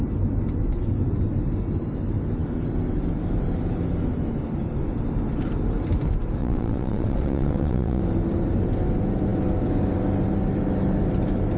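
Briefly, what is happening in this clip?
Steady low rumble of a car driving, with road noise and engine as heard from inside the cabin.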